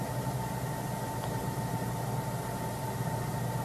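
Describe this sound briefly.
Steady mechanical hum with a faint, constant high whine over it, like a motor running without change.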